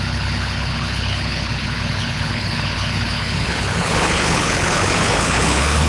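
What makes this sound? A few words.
tractor engine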